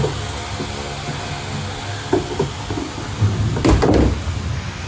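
Hard objects being handled: a few light knocks, then a louder double knock about four seconds in.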